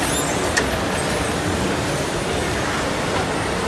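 Steady background noise of an indoor shopping mall, with a single sharp click about three-quarters of a second in.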